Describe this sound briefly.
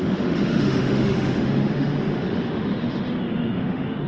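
Steady outdoor background drone of distant motor traffic, with a low engine hum that slowly shifts in pitch.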